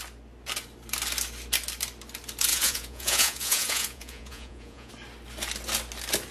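A large kitchen knife pressed down through a baked slab of oat-free keto granola on parchment paper: irregular crackly crunches and clicks with paper crinkling, the slab crumbling under the blade instead of cutting cleanly.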